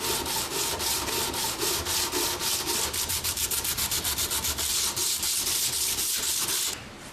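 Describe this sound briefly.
Hand sanding.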